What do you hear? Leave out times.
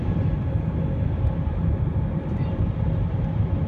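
Cabin noise of an Airbus A320-232 climbing after takeoff, heard from a window seat over the wing: its IAE V2500 engines and the airflow make a steady, loud low roar with a faint steady hum above it.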